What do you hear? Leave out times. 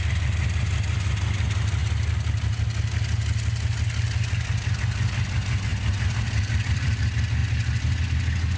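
GE C36-7 (ND5) diesel locomotive's engine running, a loud, steady deep rumble with a fast pulsing throb as it hauls a freight train.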